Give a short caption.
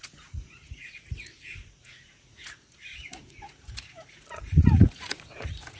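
Alexandrine and Indian ringneck parakeets making soft clucking chatter, with scattered clicks and taps.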